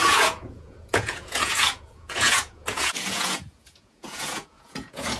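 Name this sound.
plastering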